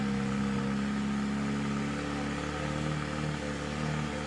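Rock crawler buggy engine running steadily at low revs as it crawls up a rock ledge, its pitch dipping slightly about three seconds in and picking up again near the end.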